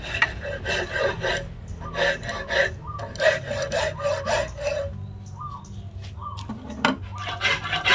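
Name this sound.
hand file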